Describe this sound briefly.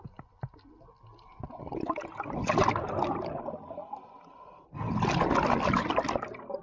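Underwater sound on a diver's camera.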